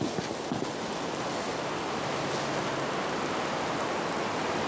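A few footsteps crunching in snow in the first second, then a steady, even rushing noise with no distinct events.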